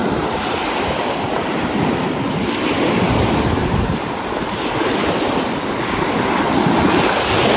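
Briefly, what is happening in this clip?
Small sea waves breaking and washing up a sandy beach in foam.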